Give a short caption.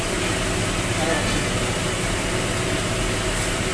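Steady mechanical hum with an even hiss from a running fan or motor.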